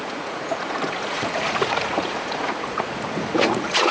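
Hooked giant snakehead thrashing at the surface beside a boat: low water noise, then a sudden loud splash near the end.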